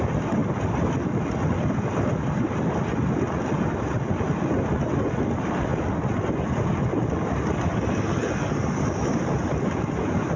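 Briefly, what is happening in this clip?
Steady wind noise buffeting the microphone of a moving motorcycle, mixed with road and engine noise from the ride.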